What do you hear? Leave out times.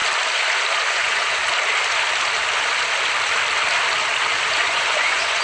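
Steady rush of running water, with faint high chirps now and then.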